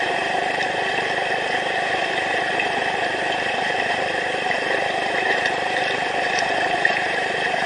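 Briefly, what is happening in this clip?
River rapids rushing over rocks close by: a steady, unbroken roar of whitewater.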